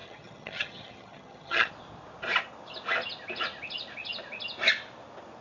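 Hand file rasping along the cut edge of a plastic scooter cover, one short stroke about every second, taking the burrs off freshly cut notches. In the middle comes a run of quick, high squeaky strokes.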